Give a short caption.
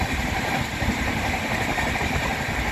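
Train running at about 125 km/h, heard from on board.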